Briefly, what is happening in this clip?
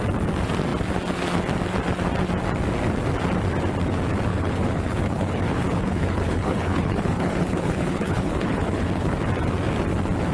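Quadcopter drone's propellers buzzing under heavy wind noise, picked up by the drone's own onboard microphone; a low hum swells and fades while the rushing noise holds steady.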